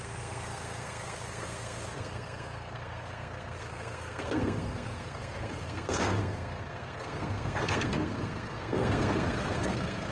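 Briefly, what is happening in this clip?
Tractor engine running steadily at low revs.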